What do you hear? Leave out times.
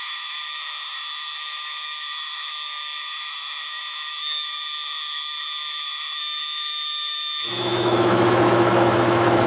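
Metal lathe boring out a coupler bore with a heavy boring bar on a light cleanup pass: a steady machine whine with the cutting noise of the tool.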